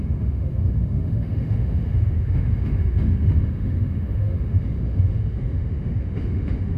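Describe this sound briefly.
Container freight wagons rolling past on the track: a steady low rumble of wheels on rail.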